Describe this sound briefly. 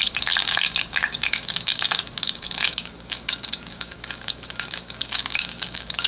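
Butter sizzling and crackling in a saucepan as it is cooked to brown butter, its water spitting off in a dense crackle.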